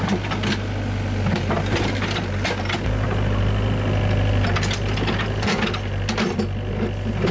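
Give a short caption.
Excavator's diesel engine running steadily under load, with repeated knocks and clatter from the digging work.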